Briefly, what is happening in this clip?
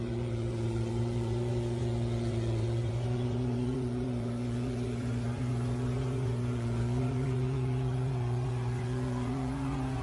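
Lifted mud truck's engine held at high revs in a steady drone as it churns its big tyres through deep mud, the pitch sagging slightly a couple of times.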